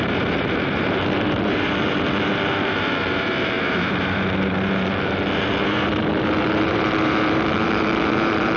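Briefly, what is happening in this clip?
Aircraft engine running steadily in flight.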